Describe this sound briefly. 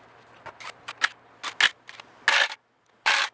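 Metal hand tools on a bare engine block: scattered clinks.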